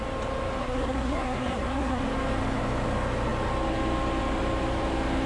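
Grain dryer's fan running steadily with a droning hum, left on after the burner is shut off so the dryer can cool; the grain elevator and spreader are still running with it.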